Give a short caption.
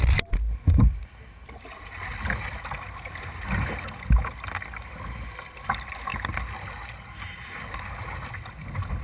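Choppy tidal rapids rushing and splashing against a kayak's hull as it moves through the white water, swelling louder in stretches.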